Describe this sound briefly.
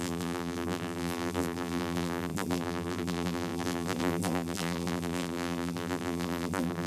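Potatoes tumbling and knocking against the bars of the moving sorting table on a Hagedorn Wisent potato harvester: many small irregular knocks and rattles over the steady hum of the running machine.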